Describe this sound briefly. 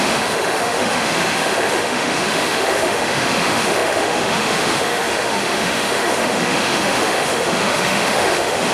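Freight train cars rolling past close by: a steady, loud rumble of steel wheels on rail, with repeated clicks as the wheels cross rail joints.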